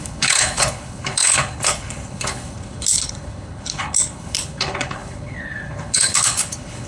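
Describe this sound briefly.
Socket ratchet wrench turning out an exhaust clamp bolt on a motorcycle.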